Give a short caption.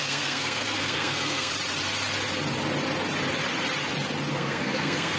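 Single-disc rotary floor scrubber running steadily, its motor humming while the spinning brush scrubs a soapy wet rug with a steady wash of noise.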